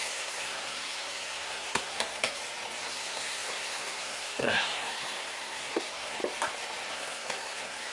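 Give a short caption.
Diced pork tenderloin sizzling in a frying pan, with a few sharp clicks from handling a garlic salt shaker.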